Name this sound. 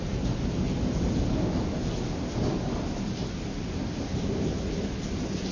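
thunderstorm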